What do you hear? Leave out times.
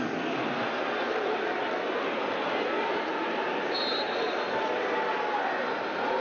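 Football stadium crowd noise: many fans' voices blending into a steady din, with some chanting.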